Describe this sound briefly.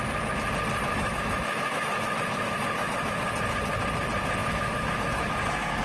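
Mercedes-Benz MBE4000 12.8-litre inline-six turbo diesel of a Freightliner M2 truck running steadily at idle.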